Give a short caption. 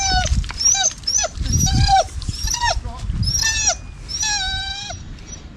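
Dog whining and crying.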